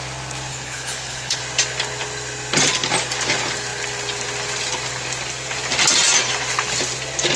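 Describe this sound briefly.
John Deere compact excavator's diesel engine running steadily under load while its bucket digs into and dumps a pile of dirt and rock.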